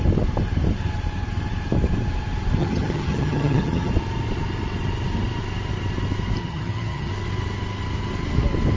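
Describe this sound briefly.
Motorcycle running along a concrete road.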